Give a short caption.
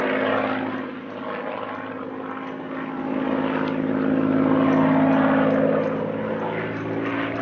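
Supermarine Spitfire in a flying display, its V12 piston engine droning steadily as it passes.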